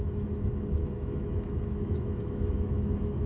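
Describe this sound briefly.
Cabin noise of a taxiing Boeing 737 MAX 8: its CFM LEAP-1B engines run at taxi power in a steady drone with a low rumble and a constant hum.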